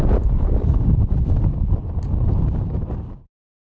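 Strong wind buffeting the microphone: a loud, gusting rumble that cuts off abruptly about three and a half seconds in.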